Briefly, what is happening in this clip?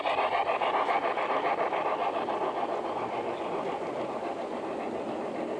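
G-scale garden-railway freight train rolling past close by on a curve, its metal wheels making a rapid, even clatter on the rails.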